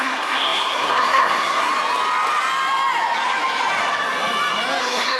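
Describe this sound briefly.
Wrestling spectators shouting and cheering, many voices yelling at once.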